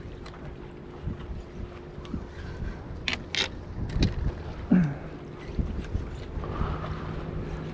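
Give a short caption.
Wind buffeting the microphone over water lapping against jetty rocks, with a steady low hum running underneath.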